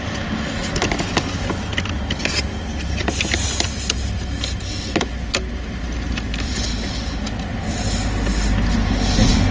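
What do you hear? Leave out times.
Plastic wiring plugs being pushed into a BMW GM5 body-control module and their latches snapped shut, with scattered sharp clicks and knocks and the rustle of the wiring harness being handled.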